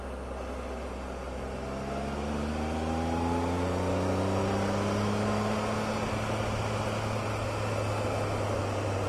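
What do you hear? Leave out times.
Triumph Explorer motorcycle's three-cylinder engine under way over a steady rush of wind noise.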